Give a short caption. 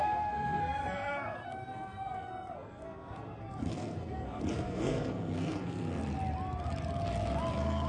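NASCAR stock car V8 engines running on the track as cars go by, with a crowd of spectators cheering and shouting over them.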